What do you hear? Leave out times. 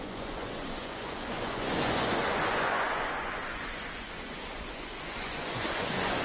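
Small sea waves breaking and washing up a pebbly beach.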